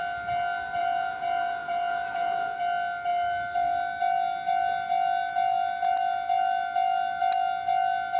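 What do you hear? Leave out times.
Japanese railway level-crossing alarm bell ringing in an even, repeating clang, sounding the warning that a train is approaching or passing.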